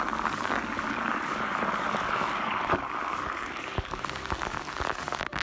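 Bath fizz bombs fizzing in water: a dense, steady crackling hiss of bursting bubbles, with several sharp knocks in the second half.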